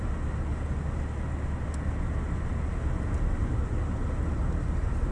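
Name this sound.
car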